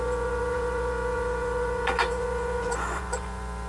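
Steady low electrical hum from the room's sound system, with a few faint clicks about two and three seconds in. A higher steady tone in the hum cuts off about three seconds in.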